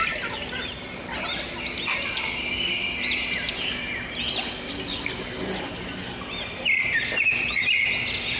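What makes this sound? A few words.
bird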